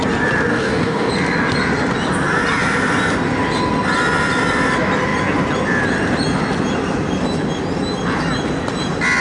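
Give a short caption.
Crows cawing repeatedly throughout, with a few sharp thuds of footballs being kicked.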